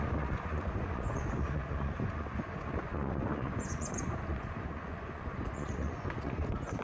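Wind rushing over the microphone and the rumble of bicycle tyres on the road while riding. Birds chirp briefly above it, most clearly in a short burst about three and a half seconds in.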